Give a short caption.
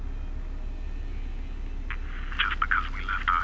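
A low hum.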